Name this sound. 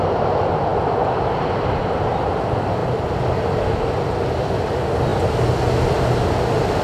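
train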